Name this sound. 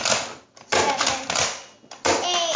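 nerf gun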